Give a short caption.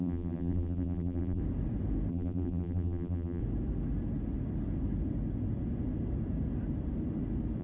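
Cabin noise inside an Airbus A320-212 airliner on its approach: a steady, loud low rumble of the engines and airflow with a faint thin whine over it.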